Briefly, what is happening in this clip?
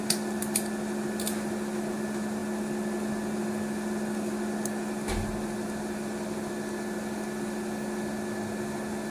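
Steady electrical hum of a moving trolleybus, heard from inside: a constant low drone with a fainter high whine over road noise.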